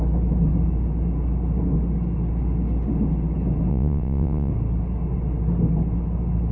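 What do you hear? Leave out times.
Steady low rumble of a Nuriro passenger train running at speed, heard from inside the passenger car, with a few faint clicks.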